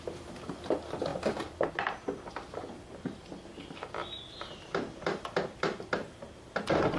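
Irregular plastic clicks and scratchy rustling as fingers work a small hose connector loose in a car's engine bay, with one louder clack near the end.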